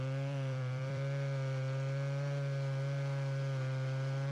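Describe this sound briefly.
Two-stroke gas chainsaw cutting through a maple log.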